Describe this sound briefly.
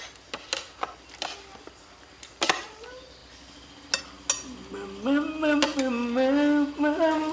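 Metal fork clicking and scraping against a metal tin as noodles are lifted out and shared onto plates: a dozen or so sharp, uneven clinks.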